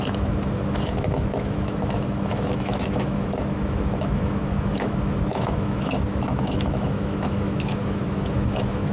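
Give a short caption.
Scattered light clicks and taps as ALPS motor fader units are handled and set down side by side on a workbench, over a steady low hum.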